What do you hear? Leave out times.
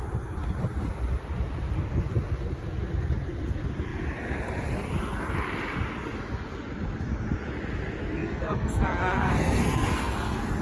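Wind rumbling on the microphone over road traffic.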